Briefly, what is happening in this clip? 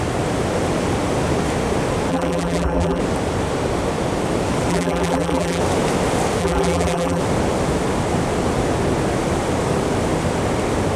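Steady rushing surf on a rocky boulder shore, an even roar of water with no distinct wave breaks.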